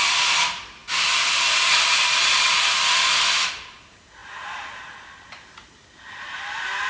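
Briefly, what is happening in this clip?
Geared electric motors and servos of a homemade humanoid robot whirring as it moves. The whir comes in long runs broken by several short pauses.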